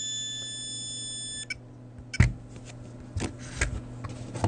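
Beckman Industrial HD-153 multimeter's audible voltage indicator beeping, a steady high tone that cuts off suddenly under two seconds in. A few clicks and knocks follow as the meter and its test leads are handled.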